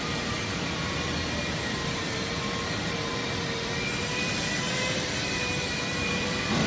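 Industrial machinery running steadily: an even whirring noise with a faint hum, getting a little louder about halfway through.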